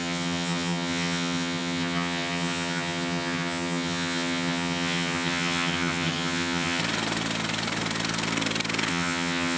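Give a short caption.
Bell 412EPI helicopter running steadily on the ground: its twin turboshaft engines and rotors make a constant hum with a dense hiss over it, and the pitch and loudness barely change.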